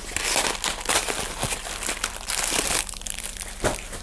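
Packaging being handled: a Twinkies cardboard box is torn open and a plastic-wrapped Twinkie is pulled out, with rapid crinkling and sharp crackles. The rustling eases off about three seconds in.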